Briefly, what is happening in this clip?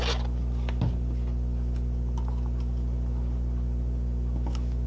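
Steady low hum under faint rustling and rubbing of cardstock as a paper sun is pressed down onto a card by hand.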